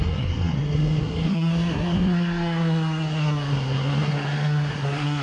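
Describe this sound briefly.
Super farm pulling tractor's turbocharged diesel engine at full throttle under heavy load during a pull.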